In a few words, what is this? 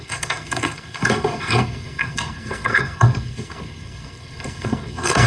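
filament feeder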